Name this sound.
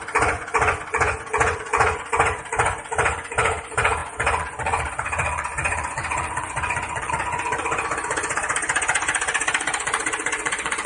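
tractor engine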